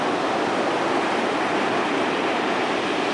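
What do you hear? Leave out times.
Heavy ocean surf: large waves breaking and white water rushing ashore in a steady, unbroken wash of noise.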